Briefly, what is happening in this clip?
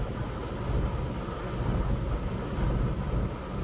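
Semi truck on the move on a snow-covered highway: a steady drone of the diesel engine and tyre and road noise, heard from inside the cab.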